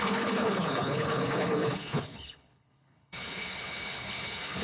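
Cordless Ridgid drill turning a hole saw through the plastic wall of a toolbox. The motor whine sags in pitch under load about a second in, winds down and stops near the middle, then starts again and runs steadily.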